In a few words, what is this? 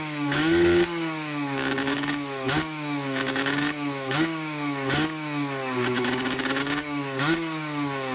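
motorcycle exhaust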